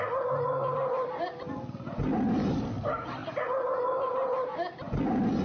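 Lion roars repeating about every three seconds, each deep rough blast followed by a held higher-pitched cry, the same pattern looped over and over.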